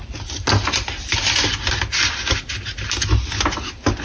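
Paper dollar bills being handled and slipped into a clear plastic binder pocket: soft, irregular clicks and rustles.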